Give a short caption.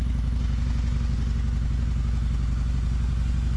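Harley-Davidson V-Rod's liquid-cooled V-twin idling steadily, running after sitting unstarted for a while on a trickle charger.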